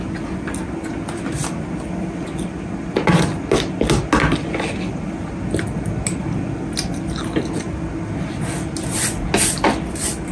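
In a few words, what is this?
cutlery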